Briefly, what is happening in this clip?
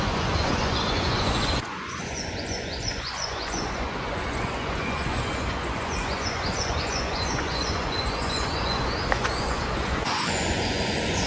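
Steady rush of a flowing river.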